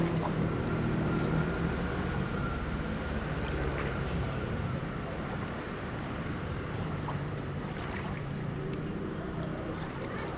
Waves and tides
Zoom H2n MS +XY